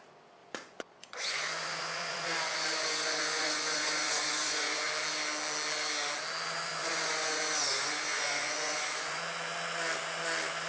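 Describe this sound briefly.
Angle grinder with a fine sandpaper disc starting up after a few clicks and sanding a steel kitchen knife blade. Its motor hum dips in pitch, with a rasp, each time the disc is pressed onto the steel.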